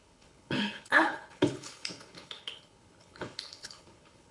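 A short throaty vocal noise about a second in, then scattered small wet clicks and smacks from eating close to the microphone.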